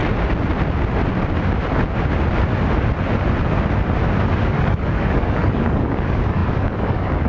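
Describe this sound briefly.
Steady wind rush on the microphone of a camera riding on a moving Yamaha Tricity scooter, mixed with road and scooter running noise, loud and unchanging throughout.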